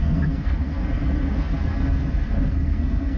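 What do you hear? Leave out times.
Creality K1C 3D printer mid-print at high speed: a steady mechanical rumble with several constant high whining tones from its motors and fans.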